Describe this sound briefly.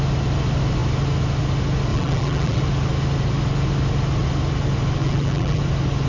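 Helicopter in flight: a loud, steady drone of the rotor and turbine engine with a strong low hum over a wide rushing noise.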